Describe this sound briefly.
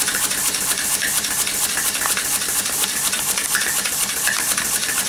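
Homemade model single-cylinder steam engine running fast on live steam: a rapid, even chuffing with steam hissing throughout.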